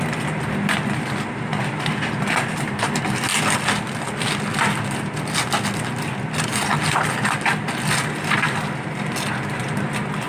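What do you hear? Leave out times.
Bubble wrap and plastic packaging crinkling and crackling as they are cut and pulled off a parcel, in irregular sharp crackles and snaps. A steady low hum runs underneath.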